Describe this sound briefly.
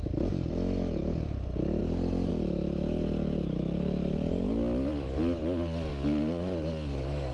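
Dirt bike engine being ridden on a trail, its pitch rising and falling as the throttle is worked, with clatter from the bike over rough ground.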